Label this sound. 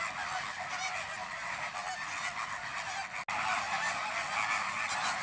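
flamingo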